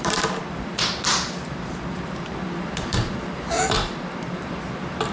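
Sharp plastic clicks and knocks, about seven at irregular intervals, as a small FPV cinewhoop drone and its plastic prop guards are handled and set down on a tabletop.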